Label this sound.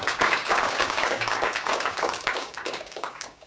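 applause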